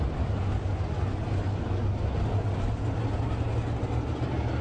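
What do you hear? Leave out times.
A pack of dirt-track modified race cars' V8 engines running together in a steady drone as the field circles the track.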